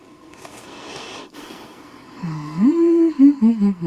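A woman humming a few wordless notes in the second half, her pitch gliding up, holding, then stepping down. Before that comes a soft rustle of tarot cards being handled.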